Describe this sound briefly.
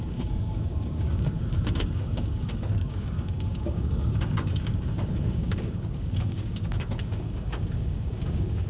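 Inside a vehicle's cabin in a severe windstorm: a steady low rumble of wind buffeting and road noise, with many sharp taps and clicks of rain and small debris striking the windscreen and body.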